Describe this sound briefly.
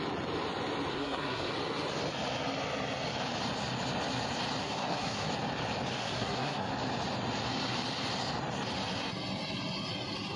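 Gas blowtorch, fed from a cylinder, lit and running with a loud steady rushing flame as it singes the hair off a cow's head.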